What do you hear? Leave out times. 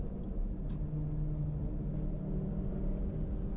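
Car driving at road speed, heard from inside the cabin: a steady low rumble of tyres and engine with a droning hum.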